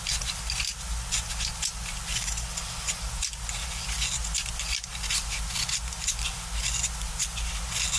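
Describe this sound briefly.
Snap-off utility knife shaving the wood of a colored pencil by hand.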